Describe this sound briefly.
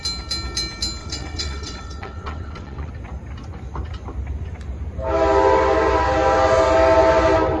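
Railroad crossing warning bell dinging rapidly as the gates come down, warning of an approaching train.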